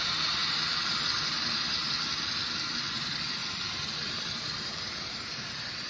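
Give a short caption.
N-scale model train running along the track close by: a steady rushing noise from the wheels on the rails and the locomotive's motor, its tone sweeping as the train moves past.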